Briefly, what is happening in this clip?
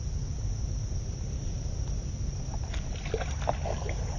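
Insects droning steadily on one high tone over a low rumble of wind.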